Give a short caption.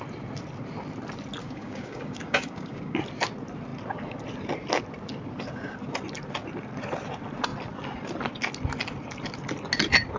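Close-miked eating sounds of parathas with potato curry: chewing, soft flatbread tearing, and scattered small clicks with the odd clink of a spoon on a bowl.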